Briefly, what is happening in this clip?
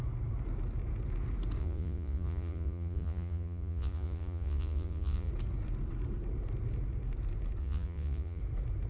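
Wind buffeting the microphone of a camera on a moving bike, a steady low rumble, with a few brief clicks or rattles scattered through it.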